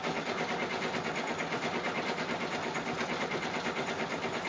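Multi-needle embroidery machine stitching at about 1,000 stitches a minute, near its full speed: a steady, fast, even clatter of needle strokes.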